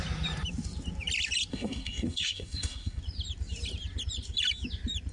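A flock of caged budgerigars chirping and chattering, many short overlapping calls, over a low steady hum.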